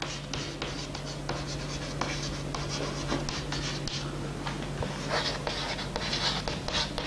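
Chalk writing on a chalkboard: quick taps and scratchy strokes as words are written out, the strokes heavier in the second half. A faint steady low hum runs underneath.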